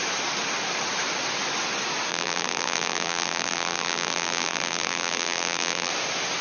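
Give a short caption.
Steady, even rushing hiss with no rhythm or change, brightest in the high treble.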